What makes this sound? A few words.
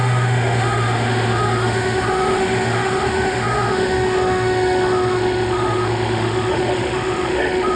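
railcar mover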